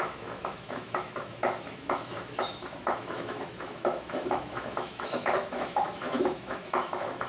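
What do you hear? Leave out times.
Hand screwdriver driving a screw through an aluminium angle bracket into a wooden base.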